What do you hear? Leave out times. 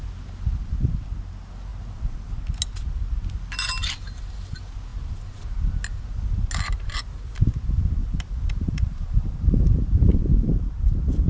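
A few light metallic clinks and clicks as a cutting wheel, its flange and an Allen key are handled and fitted onto a DeWalt cordless cut-off tool's arbor, with the spindle lock held; the tool is not running. A low rumble lies underneath throughout.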